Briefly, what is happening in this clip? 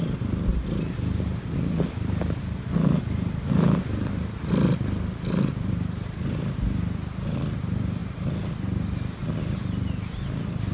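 Siamese cat purring steadily and close up as it is scratched on the neck, with a few light rustles now and then.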